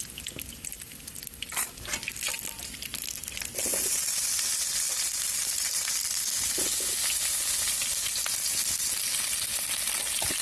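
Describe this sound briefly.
A small knife cutting thick green onion pieces by hand, heard as scattered sharp clicks and taps.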